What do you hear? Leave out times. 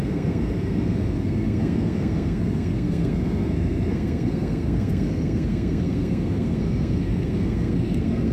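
Steady cabin noise inside an Airbus A320 in flight: the jet engines and the rush of air over the fuselage, a low, even rumble.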